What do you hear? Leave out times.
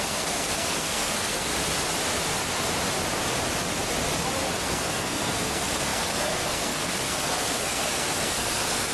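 Rain Oculus water vortex falling as a thick column from the skylight bowl into the pool below: a steady rush of falling and splashing water. Crowd chatter is faintly heard underneath.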